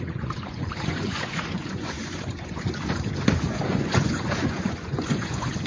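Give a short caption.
Wind buffeting the microphone over choppy open water, with small irregular splashes of wavelets against the boat.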